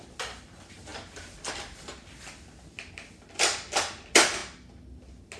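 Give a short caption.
Scattered sharp taps and knocks.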